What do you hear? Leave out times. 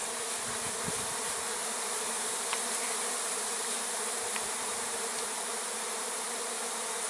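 Honeybees from a feral colony in a house wall buzzing in a steady, dense drone, the colony stirred up by smoke as its nest is opened.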